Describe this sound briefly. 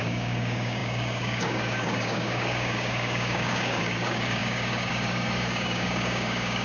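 Kubota BX2380 sub-compact tractor's three-cylinder diesel running steadily with the snowblower attached.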